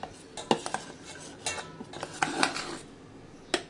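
Steel spoon scraping and clinking against a stainless steel grinder jar and steel bowl while scooping out thick ground urad dal paste: a few scattered scrapes and knocks, with one sharp clink near the end.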